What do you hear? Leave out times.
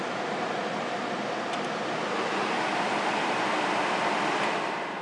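Salvaged furnace squirrel-cage blower of a homemade 15 kW electric heater running, a steady loud rush of air with a low hum.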